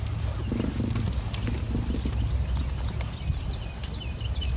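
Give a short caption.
A horse trotting on arena sand, its hoofbeats soft and muffled, over a steady low rumble and scattered faint high chirps.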